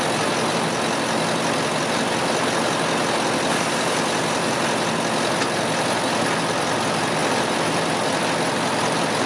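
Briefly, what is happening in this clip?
Sentinel tractor's engine idling steadily, heard close up at the open engine bay.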